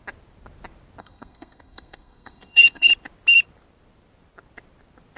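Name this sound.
whistle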